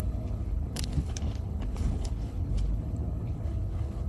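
Steady low rumble of a car driving slowly, heard from inside the cabin, with a single sharp click about a second in.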